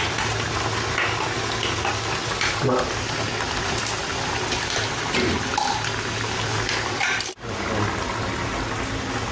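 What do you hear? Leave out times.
Beans sizzling and frying in a pan.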